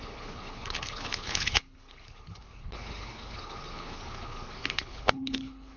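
Car tyre rolling over plastic-wrapped M&M's packets, crackling and crunching, with a loud crack as they burst just before a cut about one and a half seconds in. Then the tyre crushes a row of hard plastic ladybug toys: a few clicks and one sharp snap near the end, all over a low car engine rumble.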